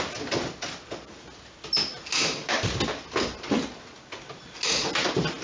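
Plastic packing straps on a cardboard box being cut and worked loose, a series of short, sharp snaps and scrapes at irregular intervals, with cardboard and strapping rustling.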